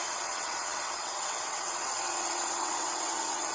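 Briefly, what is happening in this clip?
Tile saw running and cutting through a geode, the blade grinding steadily through the stone.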